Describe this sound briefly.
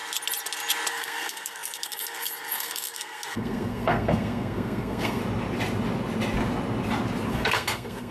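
A chef's knife scraping chopped onion off a plastic cutting board into a stainless steel pot, as a dense run of quick clicks and scrapes.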